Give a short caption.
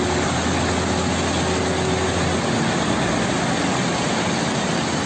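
Concrete mixer truck's diesel engine running steadily while its drum turns to discharge, with wet concrete sliding down the chute into a tremie hopper.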